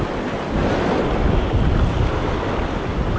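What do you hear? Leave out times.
Wind buffeting the microphone over small waves washing up a sandy beach.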